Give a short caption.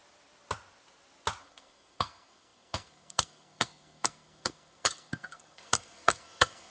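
Hatchet splitting kindling wood on a chopping block.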